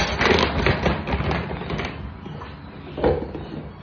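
A spoon clattering down onto a stone benchtop, followed by a run of small plastic clicks and knocks as a personal blender's blade base is handled and screwed onto its cup, with one more knock about three seconds in. No motor runs.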